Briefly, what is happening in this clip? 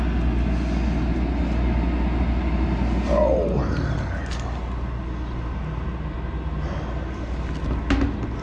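Steady low mechanical hum from the running Carrier gas pack.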